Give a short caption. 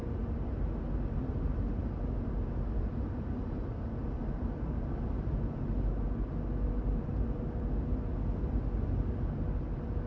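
A car cruising at highway speed, with steady road, tyre and engine noise.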